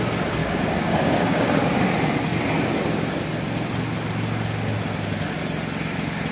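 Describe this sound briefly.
Car engine idling steadily at about 680 rpm, heard from inside the cabin as a low, even hum.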